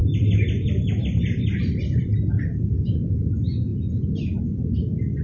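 Birds chirping: a quick run of about eight chirps in a little over a second near the start, then scattered single calls. Under them runs a low steady rumble and a thin, high, steady whine.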